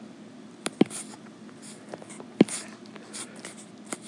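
Apple Pencil tip tapping and sliding on an iPad Pro's glass screen, faint. There are two sharp taps, about a second in and just past halfway, with brief soft scratches between.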